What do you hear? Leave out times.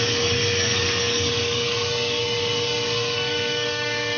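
Table-mounted wood router running at constant speed, its spinning bit rounding over the edge of a wooden cutting board fed along it by hand. It holds one steady pitch under an even cutting hiss, with no change in speed.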